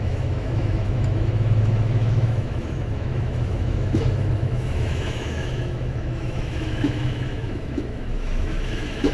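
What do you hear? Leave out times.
A heavy truck's engine running with a steady low rumble and road noise.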